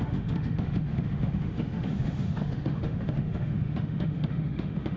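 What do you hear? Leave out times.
Two GWR 4-6-0 steam locomotives, Modified Hall 7903 and King class 6023, double-heading a passenger train past under steam: a steady run of exhaust beats and running gear.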